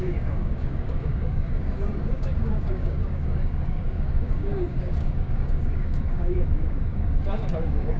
from Qiyan Station to Fuxinggang Station, Clammy cloudy, Binaural recordings, Zoom H4n+ Soundman OKM II
10 February 2014, 17:11